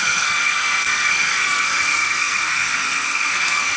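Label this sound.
drill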